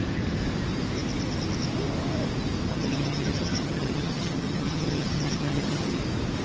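Insects calling in short trains of rapid high chirps, a burst roughly every second and a half, over a steady low rumble of outdoor background noise.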